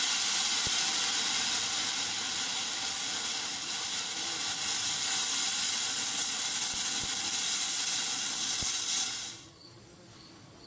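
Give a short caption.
Red-hot forged steel flint striker quenched in water to harden it.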